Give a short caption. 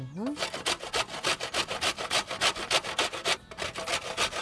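A cocoa ball being grated fast on a stainless steel box grater.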